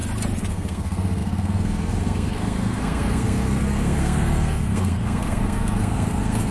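Engine of a small motor vehicle running steadily under way, with road rumble, heard from on board: a steady low rumble with a fast even pulse.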